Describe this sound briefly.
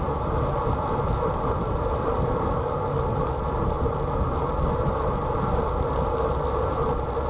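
Steady rush of wind and tyre-on-road noise at speed on a road bicycle coasting downhill, picked up by a camera riding on the bike.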